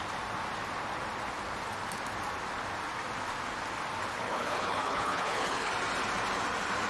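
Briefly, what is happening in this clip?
Rainy city street ambience: steady traffic noise.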